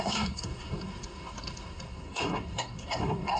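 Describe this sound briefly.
Scattered light clicks and clinks of a glass blender jug and drinking glass being handled while fruit juice is poured.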